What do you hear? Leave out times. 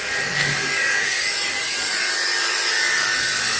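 Electric dog grooming clippers running steadily while clipping a terrier's coat short in a pre-clip.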